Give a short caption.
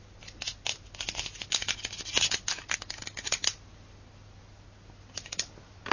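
Six-week-old kittens' claws scratching and clicking on a plastic basket, in quick scrabbling bursts.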